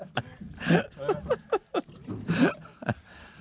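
Short bursts of laughter and brief voices, among several sharp clicks and knocks.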